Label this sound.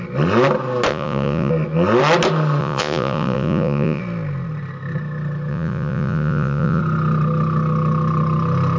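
car engine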